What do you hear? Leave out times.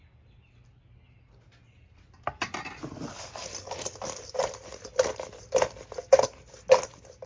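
Stainless steel mixing bowl shaken by hand to toss fries with gravy and cheese curds.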